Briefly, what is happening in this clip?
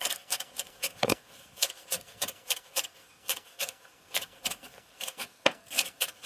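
Chef's knife chopping shredded raw potato on a wooden cutting board.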